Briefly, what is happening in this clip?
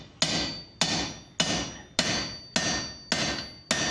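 Blacksmith's hammer striking a red-hot Claydon clamp, a square-pipe box set on the diagonal over two rods crossed at right angles on the anvil.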